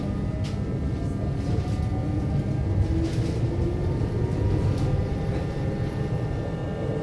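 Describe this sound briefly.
Subway train running, heard from inside the car.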